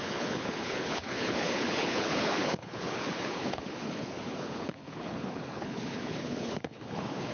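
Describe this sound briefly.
Aerial fireworks shells bursting overhead.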